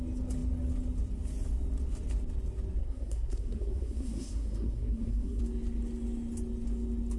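Jet airliner heard from inside the cabin as it rolls along the ground after landing: a loud, steady low rumble from the wheels on the tarmac under a steady engine hum, whose pitch dips slightly about one and a half seconds in.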